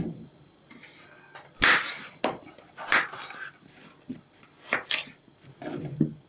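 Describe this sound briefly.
Kitchen knife cutting peeled raw potatoes on a plastic cutting board: a string of irregular sharp knocks as the blade goes through to the board, with short slicing scrapes between.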